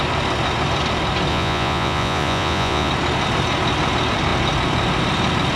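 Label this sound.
diesel engine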